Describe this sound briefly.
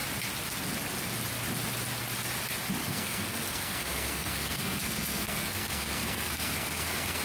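Heavy downpour.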